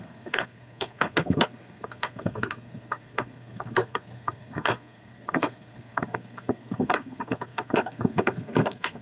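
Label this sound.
screwdriver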